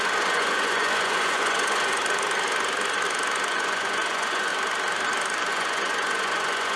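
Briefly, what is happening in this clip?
Movie projector running steadily, a constant mechanical whir with a thin steady tone through it.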